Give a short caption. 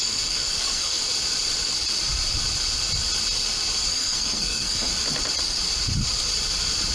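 A ridden horse walking in a sand arena.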